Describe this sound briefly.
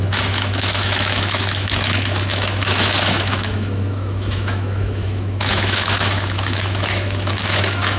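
Plastic bread bag crinkling as slices are pulled out and dropped into a four-slice toaster.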